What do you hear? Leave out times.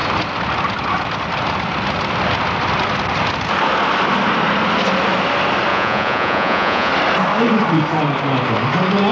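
Pulling tractor's engine at full power as it drags a weight-transfer sled down the track.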